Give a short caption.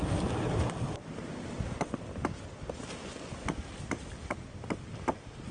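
Wind rumbling on the microphone, mixed with the rustle of a plastic tarp being draped and spread over a ridgeline.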